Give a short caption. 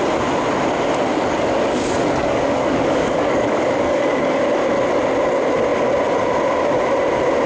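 Inside a Bombardier-built R62A New York subway car running at speed: a loud, steady rumble and rush of wheels on rail and tunnel noise, with a faint steady tone above it.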